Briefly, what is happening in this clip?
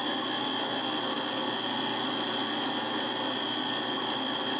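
Sony AV-3400 half-inch reel-to-reel video recorder running in playback: a steady mechanical hum from its tape transport and spinning head drum, with a thin high whine over it.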